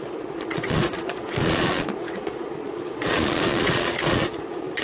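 Sewing machine running in short bursts as it stitches a blouse's side seam: a half-second run, a longer run of about a second, then it starts again near the end.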